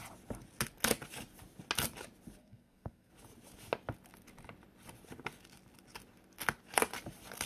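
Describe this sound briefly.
Paper cut-out pieces being poked out of a craft activity sheet by hand: irregular sharp paper pops, tearing and rustling.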